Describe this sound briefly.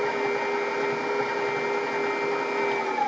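Bowl-lift stand mixer's motor running with the flat beater creaming butter and confectioner's sugar.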